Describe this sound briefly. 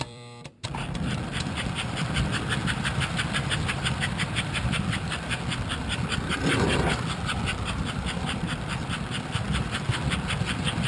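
American Flyer toy steam locomotive running along its track.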